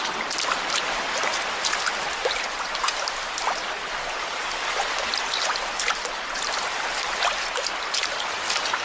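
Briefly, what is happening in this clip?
Water trickling and gurgling over wet mangrove mud, with a steady scatter of small clicks and pops throughout.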